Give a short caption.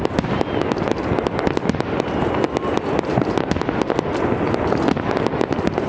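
Fireworks display.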